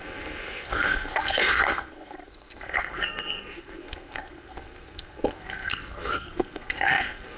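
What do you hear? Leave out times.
Close-up chewing and wet lip-smacking of a man eating rice and pork curry by hand.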